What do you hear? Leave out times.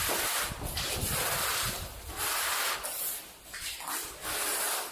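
Rough scraping and rubbing strokes, several in a row with short gaps, of tile-setting work on freshly combed tile adhesive.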